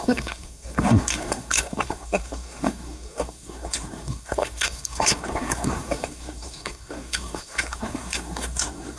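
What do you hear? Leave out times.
Close-up eating of crisp fried food: irregular crunchy bites and chewing.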